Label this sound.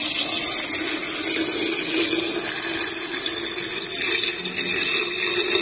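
pouring liquid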